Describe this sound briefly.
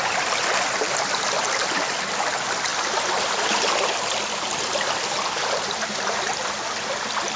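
Running water of a stream, a steady hiss that slowly grows fainter.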